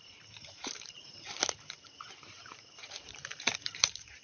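Crackling rustles of dry grass and leaves being brushed through, with several sharp crunches; the loudest comes near the end. Under them runs the steady high chirring of night insects.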